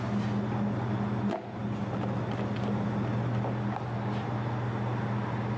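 Steady low hum and noise of pizzeria kitchen equipment, with one sharp knock about a second in and two lighter clicks a little later.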